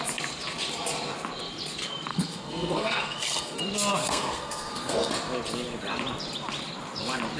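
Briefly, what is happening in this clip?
Tennis balls struck by racquets and bouncing on a hard court during doubles play: a series of sharp hits.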